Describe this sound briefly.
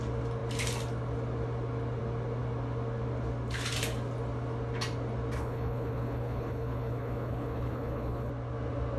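Guinea pigs moving in shallow bathwater in a tub, making a few brief splashes over a steady low hum.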